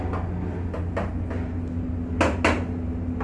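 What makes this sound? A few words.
wok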